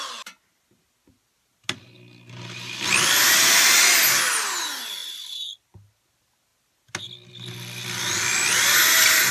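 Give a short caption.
Corded DeWalt electric drill boring holes into a wall, four separate runs of motor whine. The first two runs are longer and steady; the last two are shorter, with the pitch rising as the trigger is squeezed and falling as it is released.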